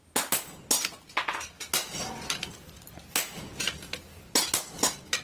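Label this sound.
sledgehammer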